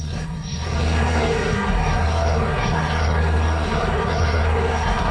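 DJI Mavic Air 2 quadcopter's motors spinning up about half a second in with a rising whine, then running steadily on the ground just before lift-off, the pitch dipping briefly midway.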